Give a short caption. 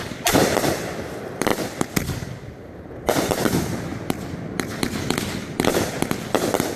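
Consumer aerial fireworks firing a dense, rapid barrage of sharp bangs and crackles with only brief lulls, typical of a multi-shot fireworks finale.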